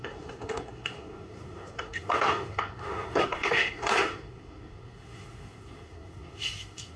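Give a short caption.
Handling noise from a Bigston KQ-200 cassette recorder's plastic casing: scattered knocks, clicks and rustles as it is lifted and a cable plug is pushed into its side jack.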